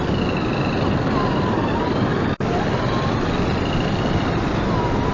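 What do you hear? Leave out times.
Steady rush of a mountain creek's flowing water.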